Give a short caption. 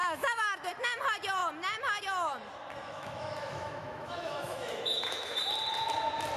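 A handball bouncing on a wooden sports-hall floor amid repeated shouting from players and spectators, echoing in the large hall.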